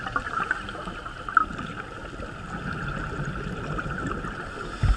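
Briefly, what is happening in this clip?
Underwater sound picked up through a GoPro camera housing.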